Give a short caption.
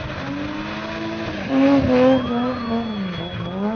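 BMW E30 spinning, its engine revving hard and swinging up and down in pitch as the tyres squeal and skid.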